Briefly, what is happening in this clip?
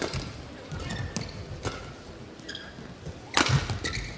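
Badminton rackets hitting a shuttlecock back and forth in a long rally.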